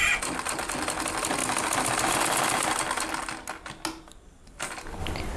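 Domestic sewing machine stitching a seam, a fast, even run of needle clicks for about three seconds, then a few separate clicks as it stops.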